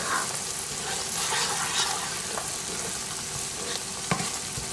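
Coconut cream and curry paste sizzling in a hot non-stick frying pan while a silicone spatula stirs and scrapes through it, with a sharp knock at the start and a lighter one about four seconds in.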